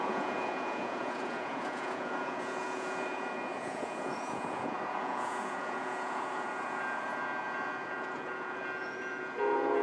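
Metra bilevel commuter cars rolling past at speed, a steady rush of wheel and track noise with a thin high whine over it. About nine and a half seconds in, a train horn sounds loudly, a chord of several tones.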